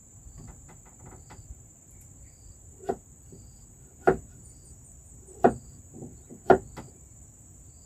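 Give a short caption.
Knife slicing a peeled mature pumpkin, each cut ending in a sharp knock.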